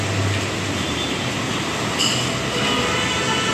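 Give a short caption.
Steady street traffic noise: a continuous low rumble of vehicles on the road.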